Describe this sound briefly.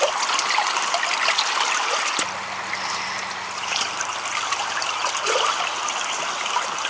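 River current flowing, a steady trickling rush of water.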